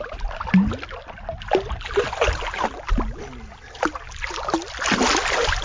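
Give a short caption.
Water lapping and gurgling against the hull of a small drifting boat, with scattered small knocks and splashes.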